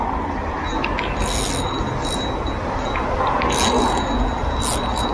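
Wind rumbling on the microphone over gently lapping sea water, with faint short high hissing strokes every second or so.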